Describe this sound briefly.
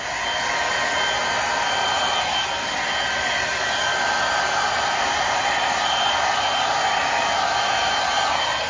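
Handheld hair dryer blowing steadily.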